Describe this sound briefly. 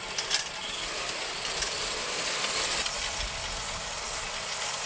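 Fendt tractor pulling a White corn planter through a field.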